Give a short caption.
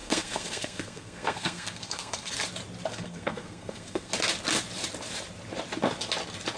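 Clear plastic shrink wrap being torn and crinkled off a sealed box of trading cards: a run of short, sharp rips and crackles.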